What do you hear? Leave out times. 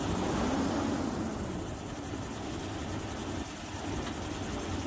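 2016 International semi-truck's diesel engine running.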